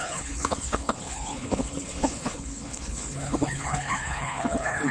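Gamefowl roosters crowing and clucking: one crow trails off with a falling pitch in the first half second, followed by scattered short calls and clicks.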